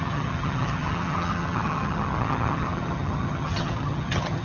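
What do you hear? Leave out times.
A large vehicle's engine running steadily.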